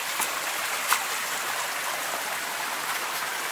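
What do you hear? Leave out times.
Shallow rocky forest stream running over and between boulders: a steady rush of flowing water.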